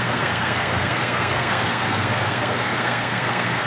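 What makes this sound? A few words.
rain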